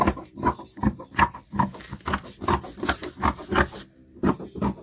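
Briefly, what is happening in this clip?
Tailor's scissors cutting fabric: scattered short snips with silent gaps between.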